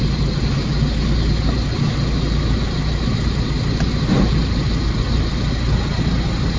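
Car engine idling, a steady low hum heard from inside the cabin, with a faint click or two about four seconds in.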